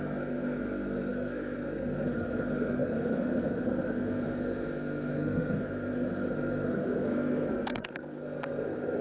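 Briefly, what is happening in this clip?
Steady machinery drone heard underwater, a hum of several held tones.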